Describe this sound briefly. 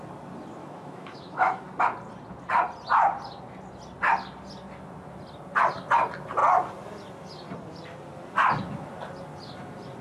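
Boston Terrier barking over and over, short sharp barks coming singly or in quick runs of two or three at uneven gaps.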